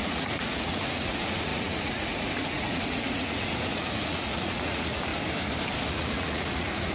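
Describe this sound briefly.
Waterfall plunging into its pool: a steady, even rush of falling water that does not change.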